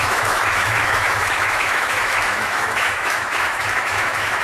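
A few dozen people applauding steadily, a sustained round of clapping.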